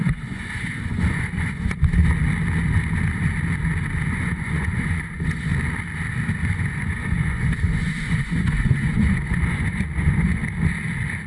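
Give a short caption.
Snowboard sliding and carving over snow, heard through a camera mounted on the board: a continuous rough rumble and hissing scrape, with wind buffeting the microphone.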